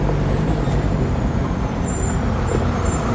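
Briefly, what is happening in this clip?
A motor vehicle's engine running steadily with a low hum.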